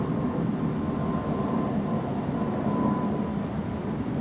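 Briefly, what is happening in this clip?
Steady low mechanical rumble with faint whining tones that slowly slide in pitch.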